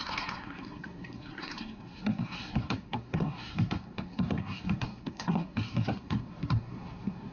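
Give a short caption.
Brewed tea poured into a plastic pitcher of water, in splashing bursts.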